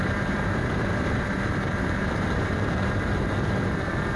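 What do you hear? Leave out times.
Blade 350QX quadcopter's four brushless motors and propellers running steadily in flight, heard from its onboard camera as a stack of steady tones over a rushing hiss.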